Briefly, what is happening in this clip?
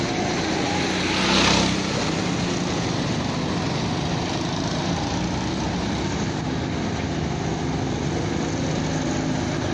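Small go-kart engines running as karts lap the track.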